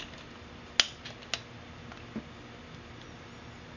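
Small clicks and taps from handling an Ihagee Exakta VxIIb's open film chamber while seating 35mm film on the sprocket. One sharp click comes about a second in, with a few lighter clicks after it and a soft knock a little past the middle.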